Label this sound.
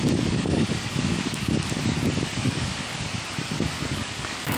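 wind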